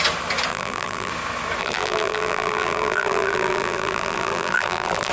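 Backhoe loader's diesel engine running steadily, with a few sharp knocks and clanks scattered through it.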